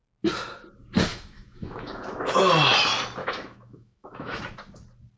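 A person moving about close to the recorder: a rustle about half a second in, a sharp knock just after, then a longer breathy, hissing noise with a short falling tone in it, and another brief rustle near the end.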